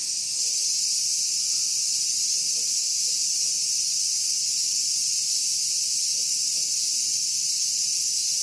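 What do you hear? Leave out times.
A dense, steady chorus of insects: an unbroken high-pitched chirring that does not let up.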